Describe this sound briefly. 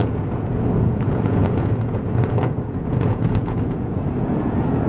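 Deep, continuous rumble of a high-rise tower collapsing in a controlled demolition, with scattered sharp cracks throughout.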